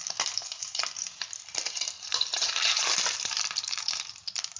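Lamb shank searing in smoking-hot sunflower oil in a deep cast-iron casserole: a steady sizzle full of spitting crackles, louder for about a second around the middle.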